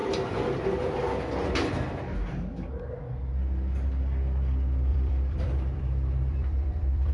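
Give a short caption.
MLZ passenger elevator (1984, 320 kg capacity).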